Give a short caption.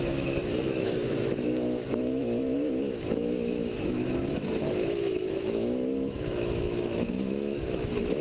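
KTM dirt bike engine being ridden on a trail, revving up and down over and over as the throttle opens and closes.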